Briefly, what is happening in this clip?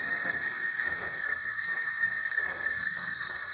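Cicada buzzing in a loud, high, steady drone.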